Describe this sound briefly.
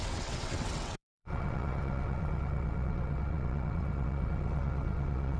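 Heavy farm machinery running steadily, heard in spliced-together clips.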